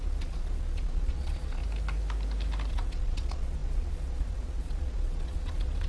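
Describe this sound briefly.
Computer keyboard typing in irregular bursts of keystrokes, with a steady low hum underneath.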